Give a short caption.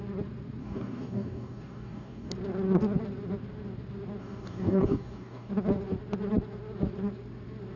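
Wasps buzzing close around a nest entrance, the buzz swelling and fading as they fly past. Irregular sharp ticks come through, several of them louder than the buzz.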